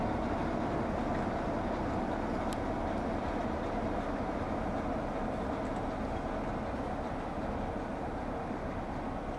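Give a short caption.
Diesel-hauled heritage passenger train running past, with Class 46 No. 46045 on the rear: a steady rumble of engine and coaches that slowly fades as it draws away.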